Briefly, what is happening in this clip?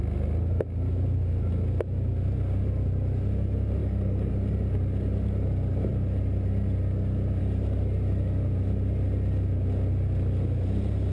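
2013 Can-Am Outlander 1000 Max XT ATV's Rotax V-twin engine running steadily under way.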